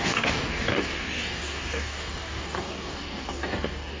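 BMX bike riding in a concrete skatepark bowl: a steady low rumble with a few sharp knocks in the first second and fainter clicks later, slowly getting quieter.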